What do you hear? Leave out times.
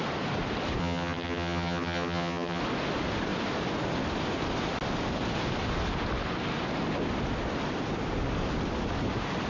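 Steady, loud rush of whitewater rapids churning around a kayak running through them, heard close up from the boat.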